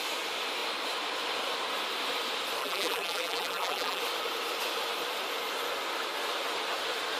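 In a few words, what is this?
machinery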